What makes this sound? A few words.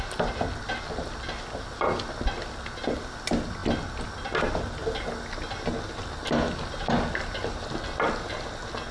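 wooden spoon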